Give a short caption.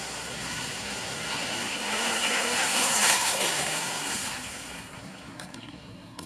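Radio-controlled model speedboat running across open water.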